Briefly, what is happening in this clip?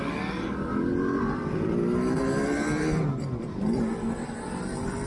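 Two-stroke motorcycle engines revving and accelerating, several rising engine notes overlapping one after another.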